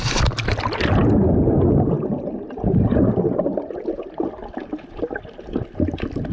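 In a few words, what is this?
water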